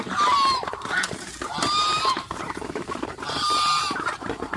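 Domestic goose honking three times, each call about half a second long, over the light tapping of ducks and chickens pecking at rice.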